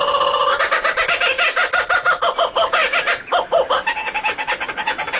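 Fowl clucking: a loud run of rapid, pitched clucks at about eight a second, trailing off about four seconds in.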